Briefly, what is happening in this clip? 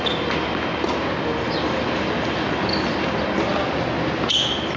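Tennis rally on an outdoor hard court: tennis balls struck by rackets and bouncing on the court, heard as sharp pops at irregular intervals over a steady background noise.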